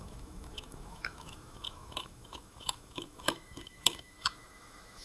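Small screwdriver backing a screw out of a plastic game controller's case: faint, irregular little clicks.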